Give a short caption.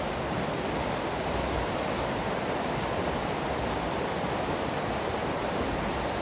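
Steady rush of a fast-flowing river.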